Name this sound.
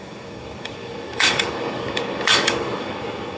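air pistol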